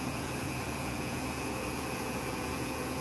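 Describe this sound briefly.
Saw cotton gin running steadily while ginning cotton, driven by a tractor: a constant, dense mechanical whirr with a low engine hum underneath.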